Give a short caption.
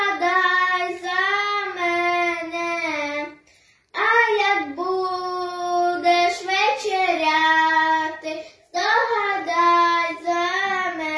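A young girl singing a Ukrainian Christmas carol (koliadka) unaccompanied, in phrases with short breath pauses.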